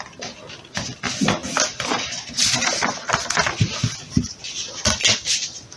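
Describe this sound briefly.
A4 paper being folded up against the edge of a plastic ruler: irregular paper rustles and creasing noises with small clicks and taps of the ruler on the tabletop.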